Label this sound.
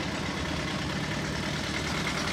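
tractor engine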